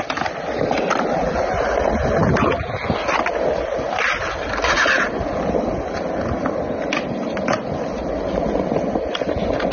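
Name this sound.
skateboard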